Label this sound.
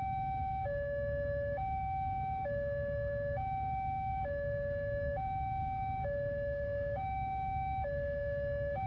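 crossing alarm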